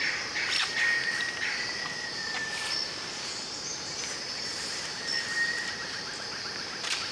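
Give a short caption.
Steady high-pitched drone of insects.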